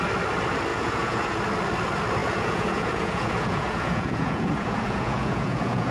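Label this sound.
tractor engine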